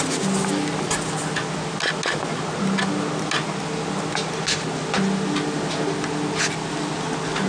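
Scattered light clicks and taps, irregular and a second or so apart, from a small lop-eared pet rabbit being handled and moving about on a cloth-covered table, over faint low background tones.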